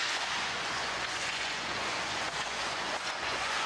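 Steady noisy rush of ice rink ambience during a hockey game, with a few faint clicks from sticks and puck.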